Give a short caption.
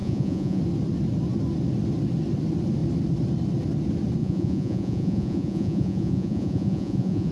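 Steady, loud cabin noise of an airliner in flight: the even low rumble of engines and rushing air, heard from inside the cabin.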